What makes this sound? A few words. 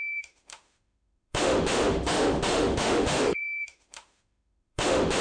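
pistol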